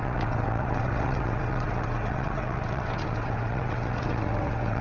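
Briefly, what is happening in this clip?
Swaraj Code compact tractor engine running steadily.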